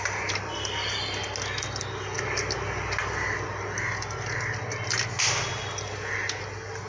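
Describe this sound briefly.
Blue crabs being cleaned by hand: irregular sharp cracks and snaps as shells and legs are pulled apart, with a bird calling repeatedly in the background.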